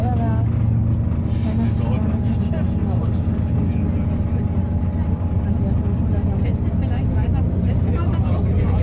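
Steady low rumble of a passenger train running along the track, heard from inside the carriage, with faint voices in the background.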